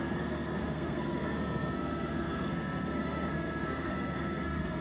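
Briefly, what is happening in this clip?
Electric locomotive running along the line, heard from its cab: a steady rumble of wheels and running gear with a whine of several tones that creeps slowly up in pitch.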